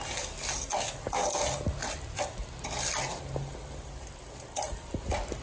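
Metal spatula stirring and scraping in a stainless steel pot of sugar melting in a little water, a string of short scrapes every half second to a second.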